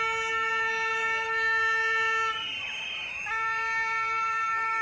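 Yellow plastic stadium horn blown in two long, steady, single-note blasts: the first stops about two and a half seconds in, and the second starts about a second later. Crowd voices fill the gap between them.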